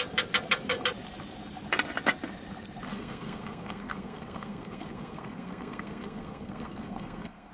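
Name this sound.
boiling water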